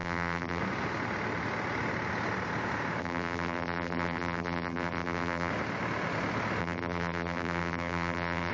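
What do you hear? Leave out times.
Heavy diesel engine running steadily with a constant low hum, most likely the workboat pushing the crane pontoon along the river.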